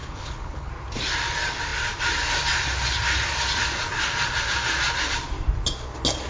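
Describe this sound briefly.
A hand rubbing a light dusting of flour across a wooden chopping board.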